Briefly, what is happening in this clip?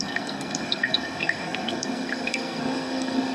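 Ambient soundtrack of sparse, irregular drop-like plinks over a faint hiss.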